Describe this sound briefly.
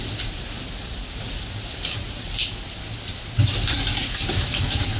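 Footsteps and handling noises on a gritty concrete floor and steps.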